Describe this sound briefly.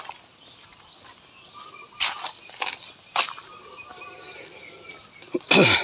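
Insects trilling steadily in rural woodland, a high drone with a regular pulsing chirp, with a few short rustling steps on dry leaves.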